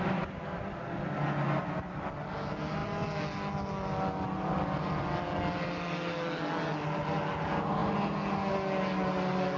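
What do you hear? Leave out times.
A pack of four-cylinder stock cars racing on an oval, their engines running at high revs, several at once, with the pitch swelling and falling as they come round and pass.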